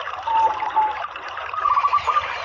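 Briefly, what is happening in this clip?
Female zebra dove (perkutut) calling.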